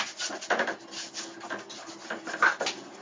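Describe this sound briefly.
Paintbrush bristles scratching across a bare wooden cabinet door in short, uneven strokes, brushing on wood stain.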